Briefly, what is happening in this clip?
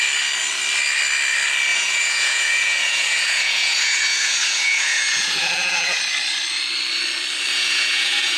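ST-777 650 W electric sheep-shearing clipper running steadily as it cuts through a sheep's fleece. It gives a constant motor hum under a high blade whine, and the pitch sags slightly now and then as the comb loads up with wool.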